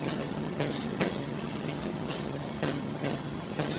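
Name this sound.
freight train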